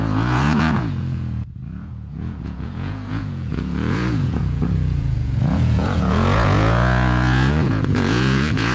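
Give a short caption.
2019 KTM 790 Adventure S's 799 cc parallel-twin through a full titanium SC-Project exhaust, revving hard and changing gear off-road, its pitch rising and falling over and over. It swells and fades several times as the bike comes near and moves away.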